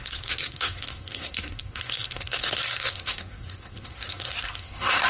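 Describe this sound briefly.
Diamond painting supplies being handled on a desk: small plastic drill containers in a wooden box, drill pens and plastic trays picked up and set down. It comes as a string of short, irregular rattles, clicks and rustles.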